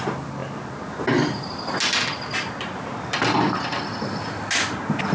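Gear being handled and loaded into a boat on its trailer: four separate knocks and clunks, the loudest a little under one and a half seconds in.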